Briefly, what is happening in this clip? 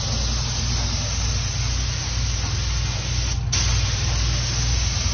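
Iwata HVLP paint spray gun hissing steadily as it lays down silver base coat, with a low hum underneath.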